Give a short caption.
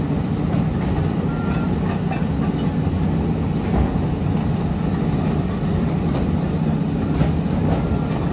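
Heavy diesel engine drone of a Komatsu D85EX crawler dozer pushing earth.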